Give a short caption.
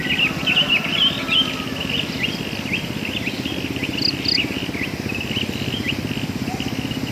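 Outdoor ambience of insects chirping in dense rapid trills.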